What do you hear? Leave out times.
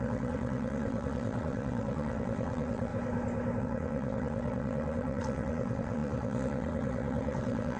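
A boat's engine running steadily.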